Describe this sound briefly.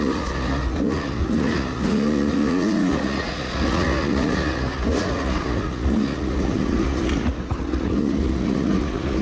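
Dirt bike engine running hard on a rough trail, heard from a camera on its handlebars, its pitch rising and falling again and again as the throttle is opened and closed.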